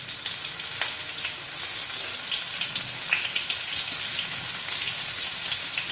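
Crushed garlic cloves and dried red chillies sizzling in hot oil in a kadhai: a steady hiss with many small crackles and a few sharper pops.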